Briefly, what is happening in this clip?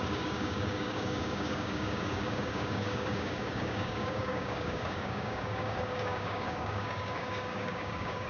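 A passenger train passing at speed.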